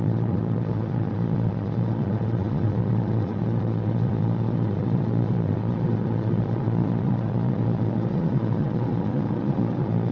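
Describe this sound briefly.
Car driving steadily, heard from inside the cabin: even engine and tyre-on-road noise with a steady low drone.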